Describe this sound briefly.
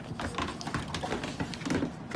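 Marker pen scratching across a plastic microchip package in a string of short, irregular strokes, with the package crinkling in hand.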